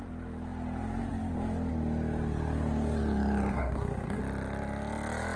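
ATV engine running under throttle. It swells louder to a peak a little past the middle and then fades.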